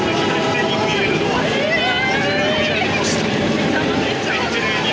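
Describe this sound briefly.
Engine of a Transit Steamer Line excursion boat running steadily under way.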